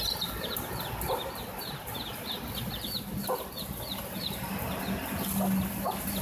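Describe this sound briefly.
A mother hen clucking low to her chicks, with a steady run of short, high peeps from the chicks.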